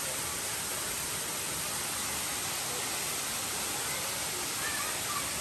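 Steady rush of a waterfall and its stream, with faint shouts near the end.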